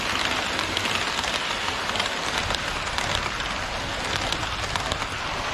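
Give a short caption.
Passenger cars of an HO scale Twilight Express model train rolling past on KATO Unitrack. The wheels on the rails make a steady rattling rush with many small clicks.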